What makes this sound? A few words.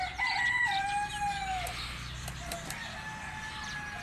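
rooster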